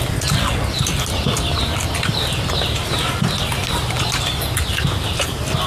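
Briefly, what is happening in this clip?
People eating roast pork with their hands: chewing and lip smacks make many short, irregular clicks over a steady low hum.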